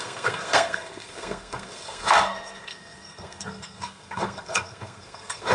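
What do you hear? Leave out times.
Caminus M metal tent wood stove being set down and shifted on its mat.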